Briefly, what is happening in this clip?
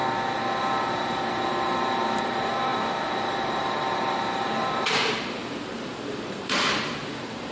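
Kent surface grinder running with a steady electric motor hum and whine. It is switched at its control panel with four sharp clicks of pushbuttons or contactors. After the third click the machine's sound turns rougher, with fine rapid ticking.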